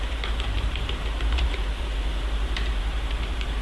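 Computer keyboard keystrokes, typed slowly as a handful of separate clicks, over a steady low hum.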